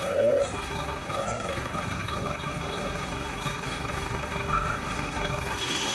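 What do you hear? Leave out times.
Heavy truck running slowly through a hairpin turn.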